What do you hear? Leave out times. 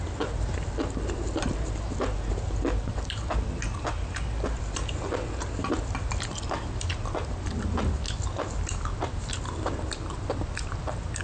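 Close-up chewing and biting of spicy mala stir-fry with pork.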